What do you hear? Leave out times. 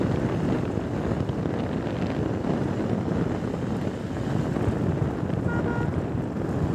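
Wind buffeting the microphone while riding along a road, over the rumble of the moving vehicle.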